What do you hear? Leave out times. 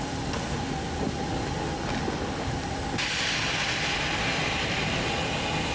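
Steam locomotive hissing steadily, with a faint steady tone and a few light clicks.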